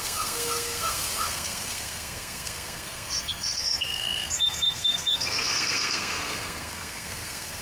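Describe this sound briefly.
Soft background nature soundscape.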